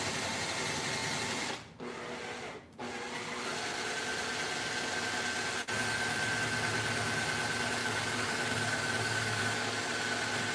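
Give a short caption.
Cordless drill with a spiky-ended wood drill bit boring into bamboo.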